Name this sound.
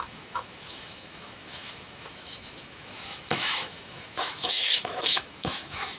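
marker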